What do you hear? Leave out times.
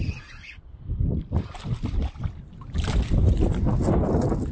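A hooked fish splashing and thrashing at the water's surface beside a kayak as it is brought in and lifted out on the line, with water sloshing, irregular knocks and wind on the microphone.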